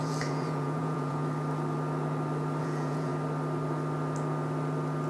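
Induction hob running under a pan: a steady electrical hum with an even fan-like hiss beneath it.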